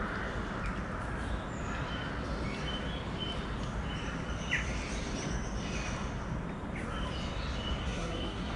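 Outdoor ambience: a steady low background hum with small birds chirping now and then, one louder, sharper chirp about halfway through.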